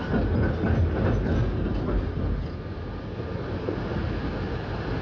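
Konstal 105N2K tram running on rails. There is a run of knocks in the first couple of seconds, then a steadier rumble.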